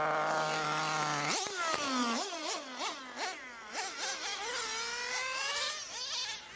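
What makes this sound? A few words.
RC car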